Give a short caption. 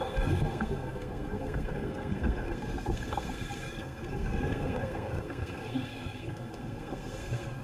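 Underwater ambience through a camera housing.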